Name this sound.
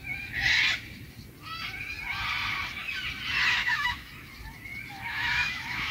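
bird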